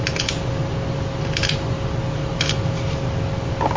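The back of an X-Acto hobby blade scraping along a resin model part, rescribing its panel lines: three or four short, high scratches about a second apart.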